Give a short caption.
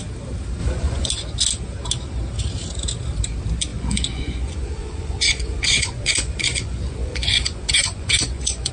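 Snap-off cutter knife blade shaving wood from a Shu Uemura Hard Formula eyebrow pencil.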